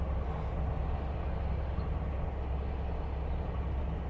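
Heavy truck's diesel engine running steadily under load while climbing a mountain grade, with a constant low drone and road noise.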